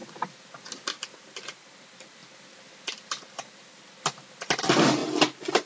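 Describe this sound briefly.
Box being unpacked by hand: packing paper and cardboard crinkling and rustling in scattered short crackles and clicks.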